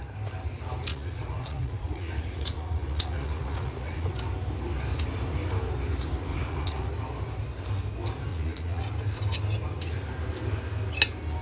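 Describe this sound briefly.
A child eating.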